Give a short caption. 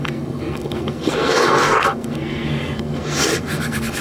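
Sounds played backwards.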